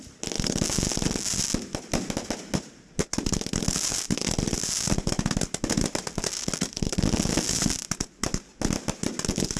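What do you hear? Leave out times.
Fireworks going off at close range: a rapid, dense run of bangs and crackling.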